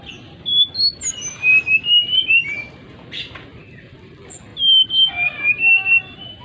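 Brown-chested jungle flycatcher singing two fluting phrases of clear whistled notes, each about two seconds long, about two seconds apart.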